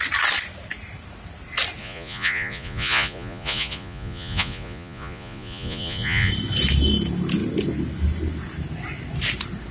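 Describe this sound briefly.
Dry coconut palm fronds and a dried coconut flower sheath being snapped and torn apart by hand for fire kindling: a string of sharp, uneven cracks and crackles. A bird calls briefly now and then.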